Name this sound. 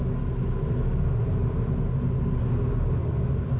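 boat engine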